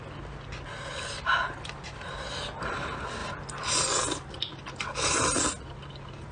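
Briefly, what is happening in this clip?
Close-miked slurping of hot and sour sweet potato glass noodles from a paper cup, with chewing in between.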